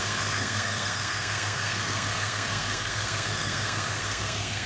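Kitchen tap running steadily, its stream splashing over a halved leek and into a stainless-steel sink as the leek is rinsed.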